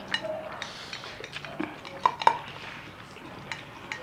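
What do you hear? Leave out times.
Two people slurping and chewing instant noodles, with chopsticks clicking and scraping against the plates in irregular bursts.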